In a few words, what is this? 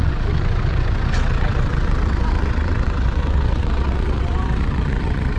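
truck engine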